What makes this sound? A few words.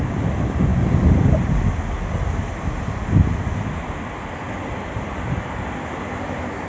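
wind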